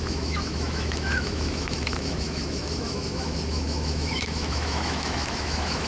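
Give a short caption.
A steady, finely pulsing drone of insects, with a few short bird chirps, a low steady rumble, and scattered sharp clicks.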